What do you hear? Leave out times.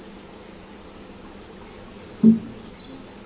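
Birds chirping throughout.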